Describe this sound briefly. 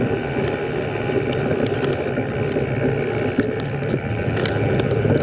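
Mountain bike ridden over a dirt woodland trail: steady tyre and drivetrain noise with wind on the microphone, and frequent rattles and knocks as the bike goes over bumps.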